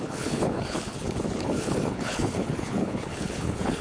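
Blizzard wind buffeting the microphone: a continuous rough rumble with hiss that rises and falls in gusts.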